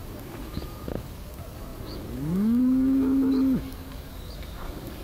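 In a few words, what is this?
cow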